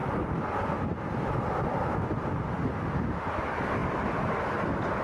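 Airbus A330-343 jet engines (Rolls-Royce Trent 700) heard across the airfield as the airliner moves down the runway, a steady rushing rumble. Wind buffets the microphone throughout.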